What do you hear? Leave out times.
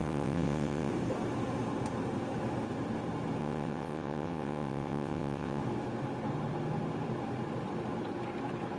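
Steady hum of a car's idling engine and air-conditioning fan, heard from inside the cabin.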